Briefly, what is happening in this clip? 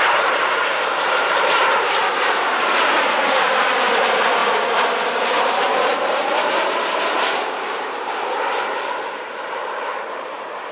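Boeing 737 jet airliner on final approach, its engines giving a steady rushing noise with a whine and a swirling, sweeping quality as it passes.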